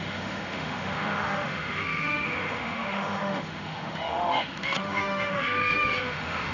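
Cattle mooing, a run of long calls one after another, some overlapping, over a low steady hum.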